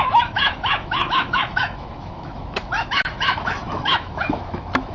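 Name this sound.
animal calls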